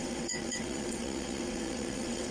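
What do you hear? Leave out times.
Close-up eating sounds of a ripe mango being bitten and sucked off its skin: soft wet squishing with a few sharp lip smacks and clicks.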